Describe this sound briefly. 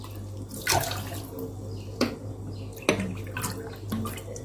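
Water poured from a drinking glass into a stainless steel pot of sugar, glassful after glassful.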